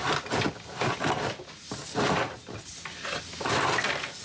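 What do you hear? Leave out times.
Bundles of old electrical wire being pulled out of a wooden cabinet, scraping and rubbing against the wood and against each other in irregular strokes.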